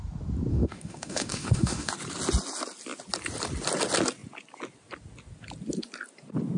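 Clear plastic snack packet of nuts crinkling and crackling as it is handled for about three seconds, with one low thump early on, then a few faint rustles and ticks. Before the crinkling starts, a brief low wind rumble on the microphone.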